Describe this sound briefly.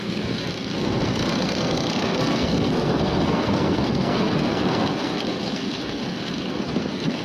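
Vehicle engine running as it gets under way.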